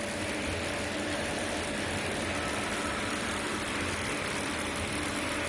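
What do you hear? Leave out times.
Dry pet food production line machinery running: a steady, even mechanical hum and whir with a faint steady tone, no pauses or sudden noises.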